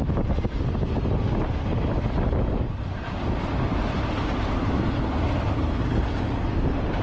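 Double-stack intermodal freight train rolling past: a steady, loud rumble of the well cars' wheels on the rails.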